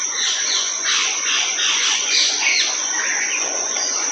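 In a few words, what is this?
bird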